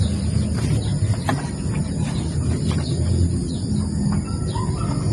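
Outdoor farmyard ambience: a steady high-pitched insect drone with scattered short bird chirps over a low rumble.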